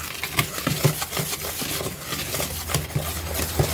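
A small wire whisk stirring dry flour mix in a plastic mixing bowl, with irregular soft scrapes and light taps of the wires against the bowl. A low hum comes in about two seconds in.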